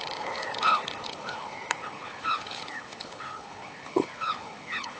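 Many large gulls calling at once: short, overlapping calls that bend up and down in pitch, coming from several birds all through.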